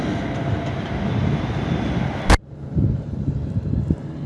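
A John Deere tractor pulling two loaded grain trailers drives past, its diesel engine running steadily over tyre noise on the road. About halfway through, a sharp click as the sound cuts off. After it comes a quieter stretch of wind buffeting the microphone, with the tractor running in the distance.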